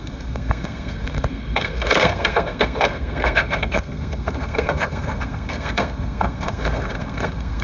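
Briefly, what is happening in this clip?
Scattered clicks, knocks and rattles of cables and plastic connector plugs being handled and plugged into a monitor's back panel.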